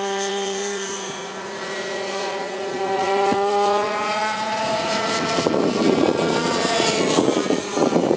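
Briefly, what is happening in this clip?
Irvine 53 two-stroke nitro glow engine of an RC Sbach 342 aerobatic model plane running in flight overhead.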